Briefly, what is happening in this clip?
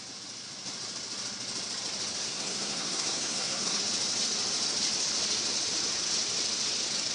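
Diesel-hauled passenger train passing close by.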